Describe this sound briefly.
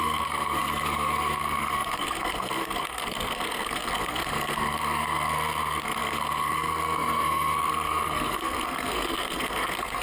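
Dirt bike engine running under throttle on an off-road trail. Its note dips and climbs back a few times as the throttle is eased and reopened, over a steady rush of wind and rattle.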